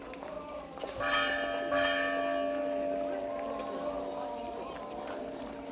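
Church bell tolled: two strikes about a second apart, starting near the beginning of the second second, each ringing on and dying away slowly. A crowd's voices murmur underneath.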